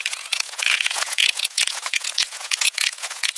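Wooden beehive frames clicking, knocking and scraping against each other and the hive box as they are pushed into a packed super. One frame is jammed in so tightly that its wooden lug breaks.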